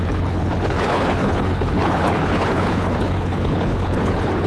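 Steady wind and road noise rushing over the camera microphone of a stock motorcycle riding at an even speed, with the engine humming low underneath.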